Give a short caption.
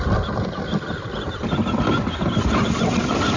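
Multi-wheel RC rock crawler driving.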